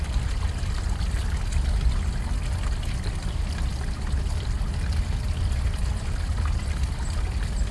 Tivoli park, Ljubljana - fountain, water flow
small water stream flows through a basin, probably coming from the Rožnik hill rising behind the park.
(Sony PCM D50, DPA4060)